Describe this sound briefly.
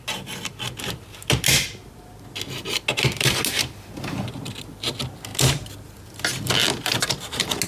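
Irregular clicks, ticks and knocks as a screwdriver turns out the T30 Torx screws of a BMW E46's plastic cabin-filter tray and the tray is worked loose and handled.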